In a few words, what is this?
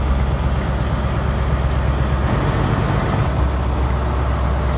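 locomotive engine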